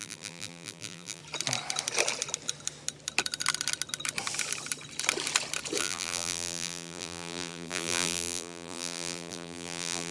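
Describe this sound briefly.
A hooked carp being played in on a rod and reel, its line fouled across the other rods: irregular bursts of rustling and water noise with scattered clicks from the tackle, over a faint steady low hum.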